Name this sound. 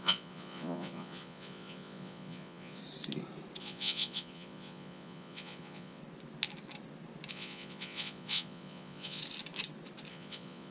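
rifle bolt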